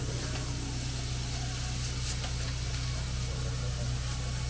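A steady low hum at an even level, with no gunshots.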